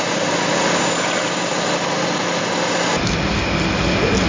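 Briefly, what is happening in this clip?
Kitchen knife scraping the scales off a scorpionfish on a cutting board, over a steady machine-like hum.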